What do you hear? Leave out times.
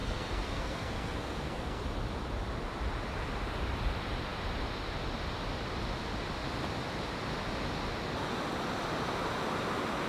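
Steady surf of small waves breaking and washing up a sandy beach.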